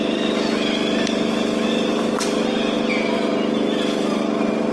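An engine running steadily at idle, with one sharp click about two and a half seconds in.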